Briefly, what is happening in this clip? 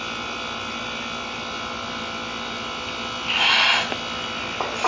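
Steady low electrical hum with a few short breathy exhales.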